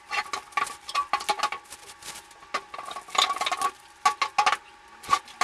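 Packing being cut and pulled apart to free a wood stove from its stand: irregular short clicks, rustles and light knocks, several in quick runs.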